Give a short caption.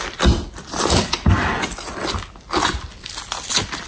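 Hands squishing, stretching and folding a large batch of slime mixed with clay and foam beads. It makes wet squelching and crackling sounds.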